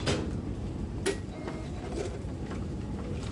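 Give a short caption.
Steady low background hum at a shop checkout counter.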